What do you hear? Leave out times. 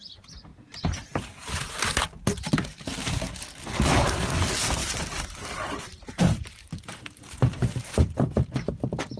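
Clear plastic film wrapping crinkling and rustling around a moulded plastic tractor seat as it is handled and unwrapped, in irregular bursts with short pauses, with scattered knocks of the seat being moved.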